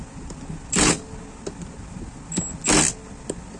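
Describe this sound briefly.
Metal clatter from a common-rail high-pressure fuel pump body and tools being handled on a bench: a handful of short, sharp knocks among fainter rustling and scraping.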